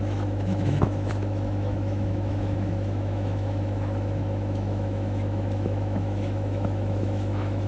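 A steady low electrical hum with a few fainter higher tones over it, and a couple of faint clicks about a second in.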